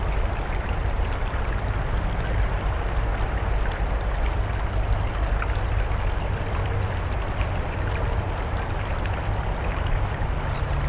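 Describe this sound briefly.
Calm salt-marsh ambience: a steady low rushing of water and air.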